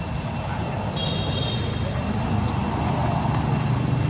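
Outdoor background with a steady low hum and a thin, high steady tone. About a second in there is a brief high-pitched chirping call, followed by a faint rapid ticking.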